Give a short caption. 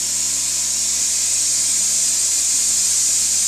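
Loud, steady hiss of compressed air blasting from a hose nozzle to blow dust off the road surface before blacktopping, over the steady hum of the towed XA 187 portable diesel air compressor.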